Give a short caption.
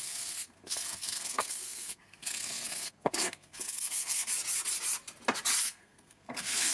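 Sandpaper rubbed by hand over the sheet-metal housing of a car heater blower, scuffing it back for painting.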